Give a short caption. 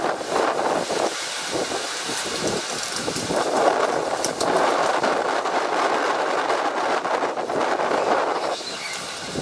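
Wind buffeting the microphone in uneven gusts, mixed with rustle and light knocks from a plastic tail-lamp housing being handled.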